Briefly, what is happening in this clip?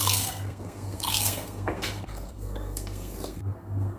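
Cutlery clinking and scraping against plates during a meal, in many short clinks over a low steady hum.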